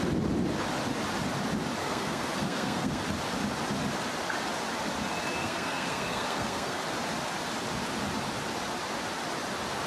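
Heavy rain mixed with hail pouring down in a steady, dense rush.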